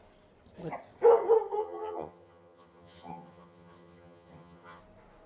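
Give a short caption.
Dogs barking during rough play.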